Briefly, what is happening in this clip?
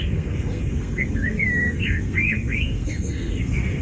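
Birds chirping faintly, a string of short notes that rise and fall, over a steady low rumble of outdoor background noise.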